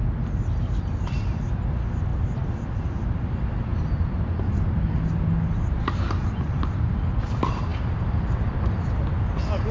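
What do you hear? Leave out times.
Tennis balls being struck by racquets and bouncing on a hard court: sharp pops at irregular intervals, a few of them louder, over a steady low rumble.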